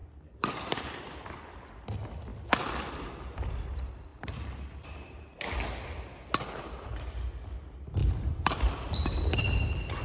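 Badminton rally in a large hall: sharp racket strikes on the shuttlecock every second or two, each with a reverberant tail, along with quick footfalls and short high shoe squeaks on the wooden court floor.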